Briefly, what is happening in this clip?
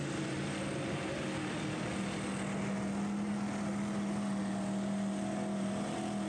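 Engine of a lifted Chevy mud truck running hard at high revs as it drives through a mud pit.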